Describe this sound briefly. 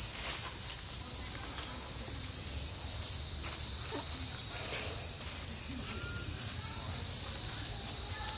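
Steady high-pitched chorus of insects, with a low rumble underneath and a few faint scattered clicks.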